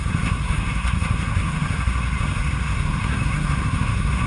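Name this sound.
motorcycle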